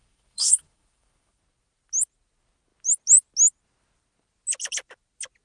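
Squirrel monkey calling in short, high-pitched chirps, in ones and small groups with silent gaps between, several sweeping sharply upward in pitch. A quick run of about four chirps comes near the end.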